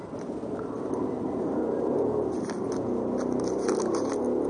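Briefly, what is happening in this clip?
A person biting into and chewing a tea-flavoured snack close to the microphone.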